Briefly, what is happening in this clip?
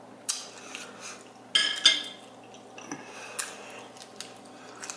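Metal fork clicking and scraping against a plate in irregular, separate strokes, mixed with crunching as a crisp, fried corn-tortilla taco shell is broken and bitten.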